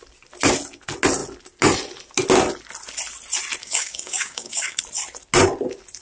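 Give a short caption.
Ladle scraping and knocking against a pan while stirring a thick Mysore pak mixture of flour and oil, in irregular strokes.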